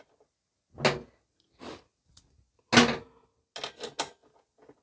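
Metal hand tools knocking against a Briggs & Stratton lawn mower engine as a spark plug socket is fitted over a freshly hand-threaded spark plug. Three separate knocks are followed by a quick cluster of clicks about four seconds in, then a run of fainter ticks as the plug is turned in.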